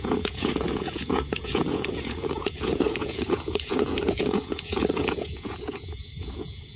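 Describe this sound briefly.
Close rustling and crackling of banana plant material being handled and pulled apart.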